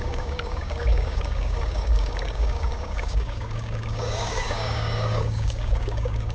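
Steady trickle of running pond water under the whine of a micro RC crawler's small electric motor. The whine wavers up and down in pitch and is lowered by slowed-down playback. It gets louder and fuller for a second or so just past the middle.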